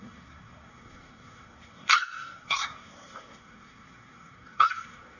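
Siberian husky puppies yelping: four short, high-pitched yelps that drop in pitch at the end, coming in two pairs, about two seconds in and again near the end.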